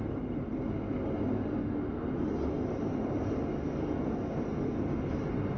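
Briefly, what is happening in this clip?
Passenger train running on the rails: a steady loud rumble of wheels.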